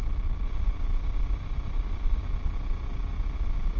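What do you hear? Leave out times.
Tractor engine running steadily under load while pulling a reversible mould-board plough through soil: a low, steady rumble.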